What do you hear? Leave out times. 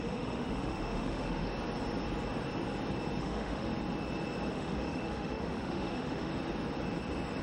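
Jet airliner's twin engines at takeoff thrust as it lifts off and climbs out: a steady, loud roar with a few high, unchanging whining tones over it.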